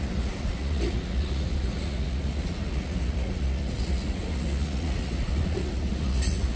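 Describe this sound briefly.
Freight train's covered hopper cars rolling past: a steady rumble of steel wheels on rail.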